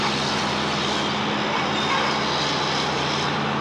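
Heavy diesel engines of a wheeled tractor-scraper and the crawler dozer push-loading it, running steadily under hard load with a constant low engine drone.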